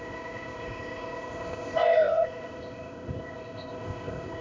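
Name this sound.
train horn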